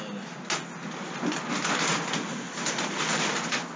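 Stiff sailcloth rustling and crinkling in uneven swells as it is handled and gathered around a wooden spar, with one sharp tap a little under a second in.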